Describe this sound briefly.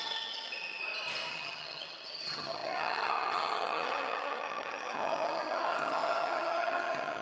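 Basketball game in a gym: players' voices shouting and calling, echoing in the hall, over the ball bouncing on the court floor.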